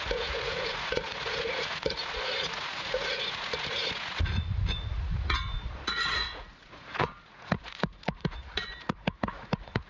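Pancake batter sizzling steadily on a hot steel campfire griddle plate, which the cook thinks is too hot. After a sudden change, a metal spatula scrapes and clinks against the steel plate in a run of short sharp clicks through the second half.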